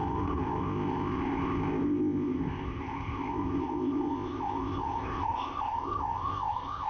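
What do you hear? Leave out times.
Ambulance siren on an emergency run, sounding a fast repeating yelp.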